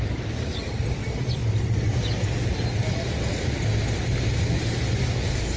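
Steady rushing of a large outdoor water fountain with a constant low hum underneath, and a few short high bird chirps from a sparrow scattered through it.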